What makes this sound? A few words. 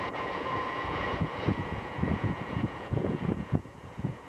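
train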